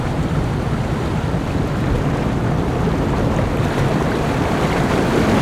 朗島村, Ponso no Tao - On the coast
On the coast, Sound of the waves
Zoom H6+Rode NT4
Lanyu Township, Taitung County, Taiwan, 29 October 2014